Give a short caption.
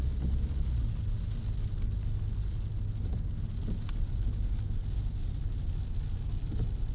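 Rain on a car's windshield and roof heard from inside the moving car, over a steady low rumble of the car driving on a wet road, with a few sharp ticks.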